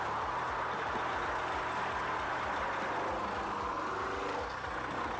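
Truck engine running steadily, its pitch wavering slightly in the middle.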